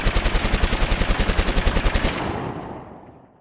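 Rapid automatic gunfire: an unbroken burst of about a dozen shots a second for nearly three seconds, then dying away over the last second.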